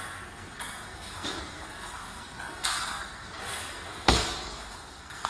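Table tennis ball being hit back and forth: sharp pings of ball off bat and table, roughly one every second, with one heavier, louder knock about three and a half seconds in, echoing in a large hall.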